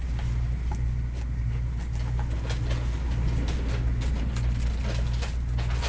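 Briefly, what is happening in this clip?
Small embroidery scissors snipping and stabilizer rustling faintly as cut-away stabilizer is trimmed from the back of an embroidered block, over a steady low hum that pulses slowly.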